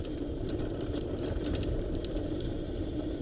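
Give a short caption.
Mountain bike rolling along a dirt singletrack, heard from a camera mounted over the front tyre: wind rushing over the microphone, the tyre rumbling on the dirt and the bike rattling over bumps.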